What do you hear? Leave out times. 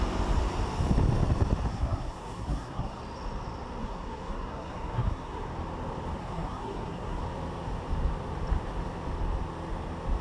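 SYM Citycom scooter riding at speed in traffic, its engine running steadily under rushing wind on the microphone.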